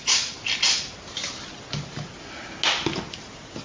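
A small brush scrubbing contamination off a toy's printed circuit board in a few short, hissy strokes, followed by light knocks of the plastic parts being handled and one sharp click about three seconds in.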